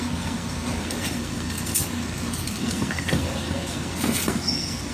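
A few faint clicks and light taps from a laptop's plastic case being handled during reassembly: one about two seconds in and a small cluster near the end.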